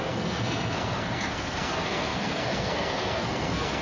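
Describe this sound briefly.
Container freight train's flat wagons passing close by: a steady rumble and clatter of wheels on the rails, with short high squeaks scattered through it.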